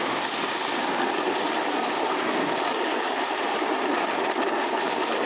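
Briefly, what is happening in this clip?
Snowboard sliding and scraping over packed snow on a steady downhill run, mixed with wind rushing over the microphone.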